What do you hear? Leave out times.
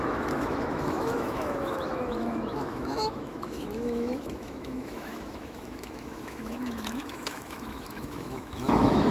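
Outdoor pond-side ambience: a steady low rumble and hiss.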